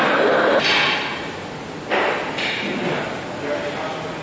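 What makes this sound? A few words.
voice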